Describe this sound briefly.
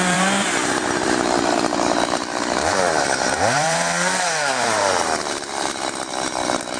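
Petrol chainsaw running at high revs, its engine pitch dropping and climbing back a couple of times as the throttle is released and reopened.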